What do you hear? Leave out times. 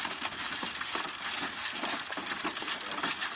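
A dozen kelpies eating dry kibble off a metal ute tray: a dense, continuous crunching and clatter of many dogs chewing kibble and pushing it across the tray.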